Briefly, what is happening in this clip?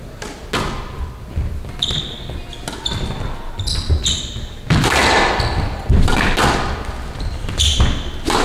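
Squash rally on a glass court.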